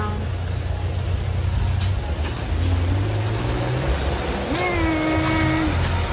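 A car engine running close by, a steady low hum over a noisy outdoor background, with one held tone for about a second near the end.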